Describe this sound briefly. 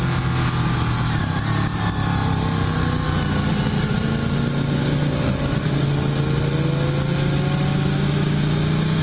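Ducati 1299 Panigale S's V-twin engine running at steady, moderate revs under light throttle, its pitch gliding gently up and down with no hard revving.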